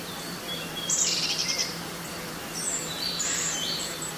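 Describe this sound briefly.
Woodland birdsong.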